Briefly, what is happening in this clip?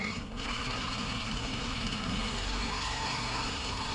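Central Machinery 16-inch variable-speed scroll saw running.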